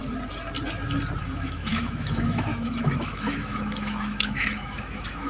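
Several puppies eating rice from a plate: wet chewing and smacking with many small, irregular clicks.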